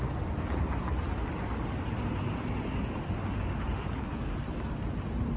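Steady city street noise from car traffic driving along a multi-lane road, a constant low rumble with no single event standing out.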